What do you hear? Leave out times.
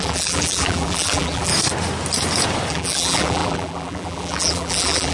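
Nylon tent fabric rustling and swishing as it is pulled and smoothed by hand, in a string of short, irregular rustles.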